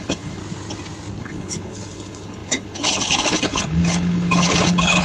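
Metal spoon stirring thick boiling mango pulp in a steel pot, scraping and clicking against the pot. It is faint and sparse at first, then busier from about three seconds in, with a low steady hum starting about a second later.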